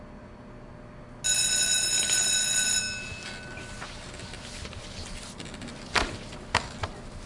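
School bell ringing, starting suddenly and holding for about a second and a half before fading: the signal that class is over. Afterwards come rustling and a few sharp knocks as students get up from their desks.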